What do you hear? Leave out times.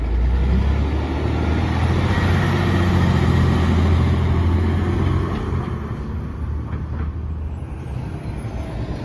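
Autocar ACX garbage truck's diesel engine approaching and idling, with a series of sharp air-brake hisses and clanks as it stops at the curb.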